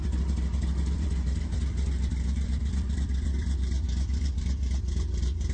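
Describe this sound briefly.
451 stroker big-block V8 in a 1973 Plymouth Satellite idling steadily just after a cold start, running smoothly.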